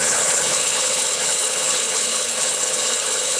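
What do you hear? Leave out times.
Servo motor and belt drive of a scratch-built 4th-axis indexer on an X2 mini mill, in spindle mode for turning.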